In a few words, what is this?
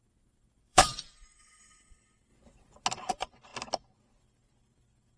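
air rifle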